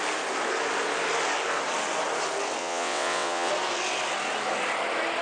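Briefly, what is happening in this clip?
A pack of RaceSaver 305 sprint cars' small-block V8 engines running at racing speed on a dirt oval. Several engine notes overlap, rising and falling as cars pass.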